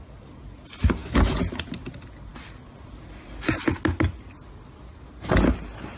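Plastic swing lid of a bin knocking and clattering as a cat inside pushes it open and lets it swing shut: a couple of knocks about a second in, a quick run of taps around four seconds, and a sharper knock near the end.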